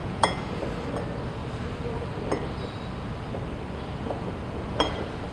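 Light metallic clinks as a manual lock-out hub's base is turned by hand to line it up in the splines of a Ford wheel-bearing unit: a sharp ringing clink about half a second in, a softer one midway, and another sharp one near the end.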